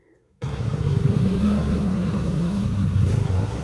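City street traffic noise, starting abruptly about half a second in. A motor vehicle's engine passes close by, its low hum rising and then falling in pitch over about two seconds.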